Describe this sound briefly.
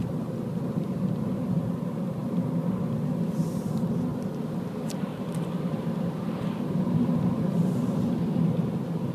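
A car driving at steady speed: a constant low rumble of tyres on the road and the engine, with a faint steady hum above it.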